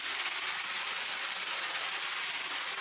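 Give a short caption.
Model electric trains (KATO E231 series and TOMIX 103 series) running on layout track: a steady, fine mechanical rattle of small wheels and drive gears over the rails, with a steady high whine beneath.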